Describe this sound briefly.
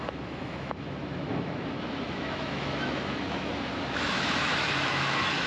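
Steady outdoor traffic and engine rumble with a low hum.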